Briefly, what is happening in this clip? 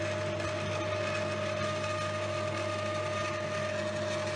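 Jet variable-speed bandsaw running.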